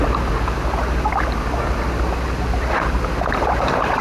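Water sloshing and splashing in short bursts as a fishing net is dragged through it, the splashes busier in the second half, over a low steady rumble.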